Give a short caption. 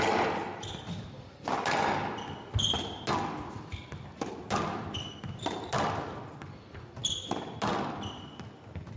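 Squash ball being struck back and forth in a rally.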